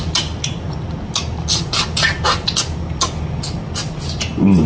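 Close-miked wet mouth sounds of someone eating: irregular lip smacks and clicks while chewing and licking sauce off the fingers, with a short hummed "mm" near the end.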